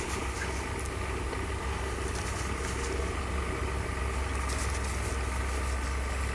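Steady low background rumble with a faint hum, and a few faint clicks.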